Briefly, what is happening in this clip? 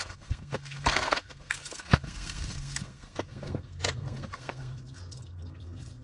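Sheet-steel fabrication work: irregular sharp metal knocks and taps.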